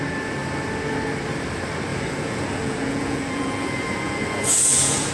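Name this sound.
machinery rumble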